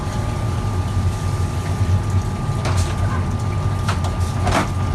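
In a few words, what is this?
plastic baskets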